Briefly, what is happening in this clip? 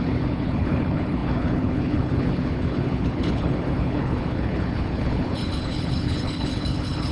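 Steady machinery din of a ship's engine room.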